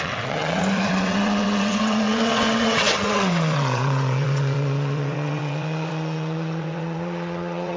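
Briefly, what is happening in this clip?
Rally car engine at full throttle on a gravel stage, rising in pitch as it accelerates and dipping sharply at each lift or gear change.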